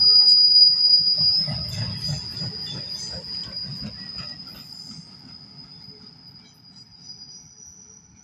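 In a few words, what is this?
train wheels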